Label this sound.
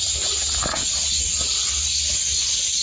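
insects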